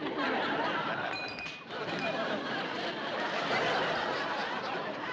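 Studio audience laughing loudly at a sitcom punchline, a long laugh that dips briefly about one and a half seconds in and then swells again.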